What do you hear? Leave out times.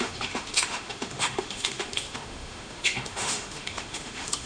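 Eating sounds: chewing and wet mouth smacks on braised ribs and rice, with chopsticks clicking against a glass bowl in a dense, irregular run of sharp clicks.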